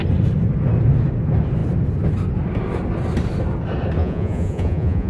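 Loaded-or-empty covered hopper freight cars rolling slowly past on steel wheels: a steady rumble of wheels on rail, with a few light clicks over the joints.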